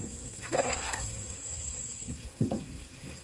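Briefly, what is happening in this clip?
Water poured from a plastic dipper and trickling over freshly dug sweet potatoes on a wooden plank floor, over a steady hiss of rain and a steady high-pitched tone.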